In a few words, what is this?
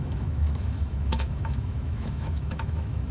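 turtle claws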